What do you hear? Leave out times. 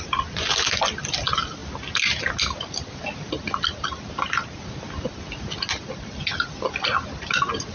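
A person chewing a soft, chewy HI-CHEW cola-flavoured candy.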